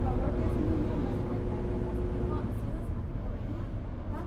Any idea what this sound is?
Soundscapes > Urban
Public address system announcing arrival to Mezquitán train station in Guadalajara, México.